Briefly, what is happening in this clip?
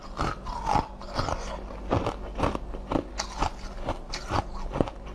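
Close-miked crunching and chewing of frozen jelly pieces: a steady, rapid run of crisp bites and crackles with no pause.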